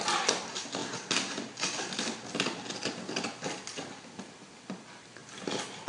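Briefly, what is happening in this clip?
Great Pyrenees gnawing on a giant rawhide bone: faint, irregular clicks and crunches of teeth scraping and biting into the rawhide.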